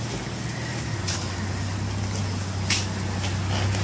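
A steady low background rumble that grows a little louder about a second in, with a few faint clicks.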